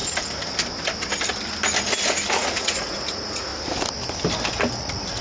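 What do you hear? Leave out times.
Keys jangling, with many irregular light clinks and clicks, over a steady high-pitched hiss.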